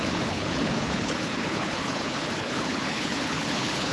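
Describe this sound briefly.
Steady, even rushing background noise of an outdoor city ambience, with no distinct sounds standing out.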